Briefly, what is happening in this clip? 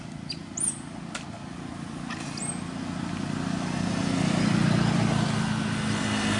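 A motor vehicle's engine passing by.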